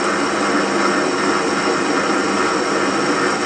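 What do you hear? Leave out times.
A small metal lathe runs with a steady high whine while a turning tool cuts a metal shaft.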